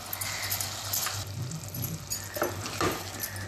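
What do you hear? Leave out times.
A spatula stirring and scraping chicken curry in a metal pot, in bunches of clinks and scrapes against the pot with quieter gaps between, over the sizzle of the frying masala.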